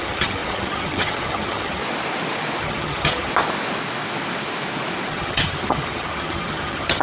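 Steady rush of a forest stream, with a scattering of sharp knocks and clicks: a few singly, then three close together near the end.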